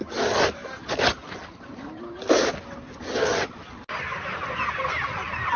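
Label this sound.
chickens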